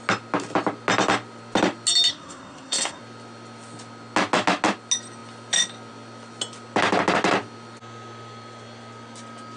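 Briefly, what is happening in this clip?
Rusty steel tube pieces of an old rocking-horse frame clanking and clinking against each other as they are handled and pulled apart, in scattered runs of sharp metallic knocks with a light ring. A steady low hum underneath.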